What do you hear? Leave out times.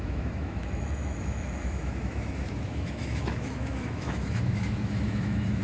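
Norfolk Southern intermodal freight train, container and piggyback cars, rolling past on the rails with a steady low rumble, its three diesel locomotives working as they pull away.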